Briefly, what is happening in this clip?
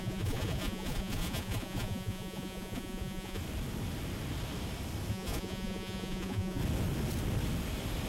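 A Mini Skywalker FPV plane in flight, heard through its onboard camera's microphone: loud, steady wind rush mixed with the electric motor and propeller noise.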